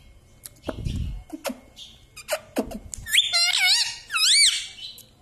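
Rose-ringed parakeet calling: two loud, wavering, whistle-like calls about three and a half and four and a half seconds in, with scattered sharp clicks and a low thump earlier.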